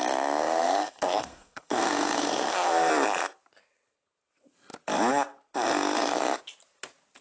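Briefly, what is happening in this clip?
A woman's voice making long, wordless, wavering vocal sounds, four in all with short silent gaps between them.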